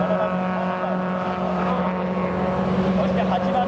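Mazda Roadster race cars' four-cylinder engines held at high revs, a steady drone as the cars run down the circuit straight.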